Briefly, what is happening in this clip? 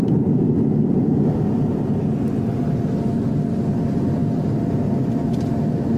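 Cabin noise of a Pilatus PC-12 NG in flight: the steady drone of its single Pratt & Whitney PT6A turboprop engine and propeller, mixed with airflow rush.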